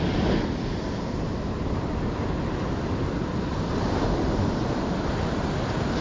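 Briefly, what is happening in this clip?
Ocean surf breaking on a sandy beach, a steady rush of water that swells each time a wave breaks and washes up the sand, with wind buffeting the microphone.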